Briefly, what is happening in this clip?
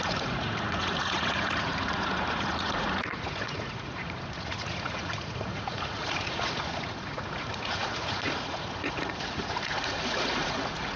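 Small lake waves lapping and gurgling against a rocky, pebbly shore, with a little wind on the microphone and a few sharp clicks.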